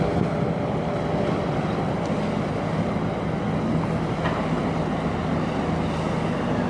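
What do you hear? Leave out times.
Steady low engine drone of ships passing close by, with wind on the microphone.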